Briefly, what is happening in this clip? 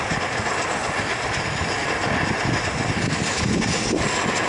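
Svea 123 white-gas camp stove burning with a steady hiss as its preheating flame gives way to the blue burner flame.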